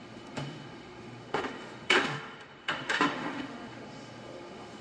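Several sharp knocks and clunks from things being handled and set down at a kitchen counter. The loudest comes about two seconds in, with a quick pair around three seconds.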